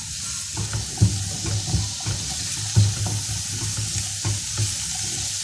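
Chopped carrot, capsicum and cabbage sizzling in oil in a frying pan as they are stir-fried, with a steady hiss and irregular soft knocks and scrapes of the spatula against the pan.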